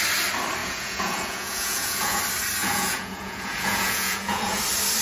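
Steam locomotive hissing with escaping steam, a steady noisy hiss that eases briefly twice and comes back.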